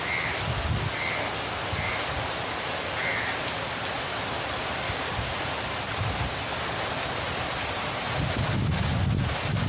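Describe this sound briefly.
Steady hiss of rain.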